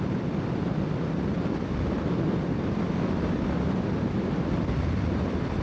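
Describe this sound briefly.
Honda CBR650R's inline-four engine running at a steady cruise, with wind rushing over the microphone.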